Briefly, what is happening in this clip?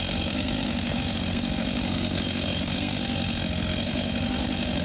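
STIHL MS 251 Wood Boss chainsaw's two-stroke engine idling steadily after a fresh start, the saw sitting on the ground.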